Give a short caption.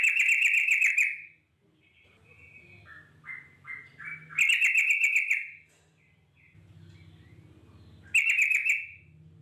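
Yellow-vented bulbul (trucukan) calling.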